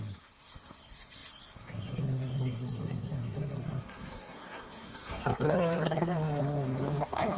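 A large dog growling, deep and throaty, in several long rumbles with short breaks between them. A short sharp click cuts in twice during the later growl.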